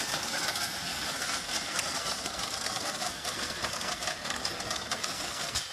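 Autorack freight car rolling under a low bridge, its corrugated sheet-metal roof being crushed and scraped along the bridge structure, heard as a dense, continuous metallic scraping and grinding over the rumble of the train. It cuts off suddenly near the end.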